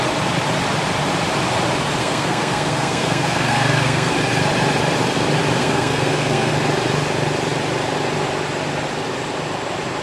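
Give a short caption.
Steady outdoor background noise.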